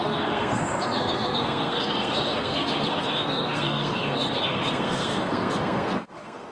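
Many small birds chirping over a steady outdoor background noise. The sound cuts off abruptly about six seconds in, leaving a quieter, even background hum.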